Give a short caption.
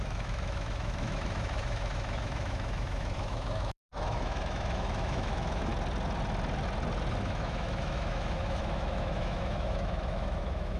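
David Brown 770's 2.4-litre three-cylinder diesel engine running steadily under load as the tractor pulls a two-furrow mounted plough through the soil.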